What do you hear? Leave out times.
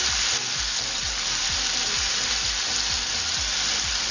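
Flour-coated chicken pieces deep-frying in a pan of hot oil, a steady sizzle.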